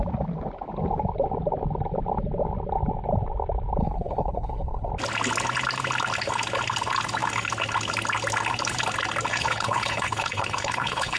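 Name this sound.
fountain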